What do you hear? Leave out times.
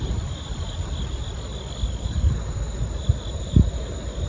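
Wind buffeting the microphone in gusts.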